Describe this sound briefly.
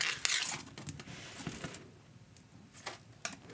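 Beads clicking faintly as they are threaded onto thin craft wire and picked from a small dish of beads, with scattered small clicks and light handling rustle.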